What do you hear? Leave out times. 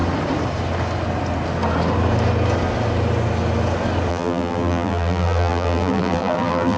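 High-reach demolition excavator's diesel engine running with a steady low hum, its crusher jaws working in the concrete floors.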